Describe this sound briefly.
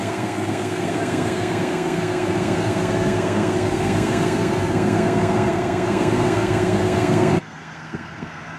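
Fire engines running with sirens wailing.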